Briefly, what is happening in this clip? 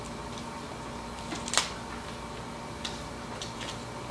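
A can of ground coffee being opened by hand: a run of sharp plastic clicks and snaps as the lid is worked off.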